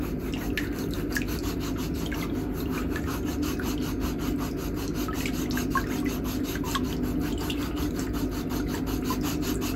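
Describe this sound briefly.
A stainless-steel foot file scraping dry, flaky skin on the sole of a foot in many short, irregular rasping strokes, over a steady low hum.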